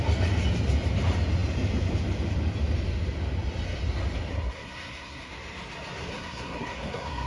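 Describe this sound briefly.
Double-stack intermodal freight train's well cars rolling past, their wheels on the rails making a steady heavy rumble with clickety-clack.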